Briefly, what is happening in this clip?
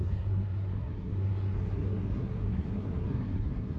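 Harbour ferry's diesel engine running under way with a steady low drone, over the rush of water churned up in its wake.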